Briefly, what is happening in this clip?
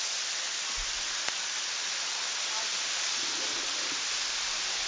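Pulled pork sizzling in oil on a Blackstone flat-top griddle, with a metal spatula scraping and knocking on the steel a few times.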